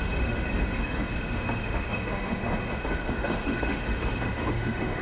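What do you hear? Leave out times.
Union Pacific manifest freight train's cars rolling past close by: a steady rumble of wheels on rail with scattered clicks, and a steady high-pitched ringing tone over it.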